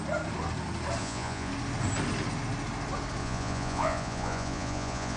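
Side-loading garbage truck's diesel engine running steadily as the truck works its way along the kerb, with a few short, high chirps over it.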